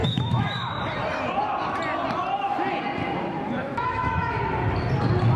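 Live game sound on a basketball court: sneakers squeaking in short sliding chirps on the hardwood floor and a basketball bouncing as it is dribbled. Indistinct voices of players and coaches are heard under it.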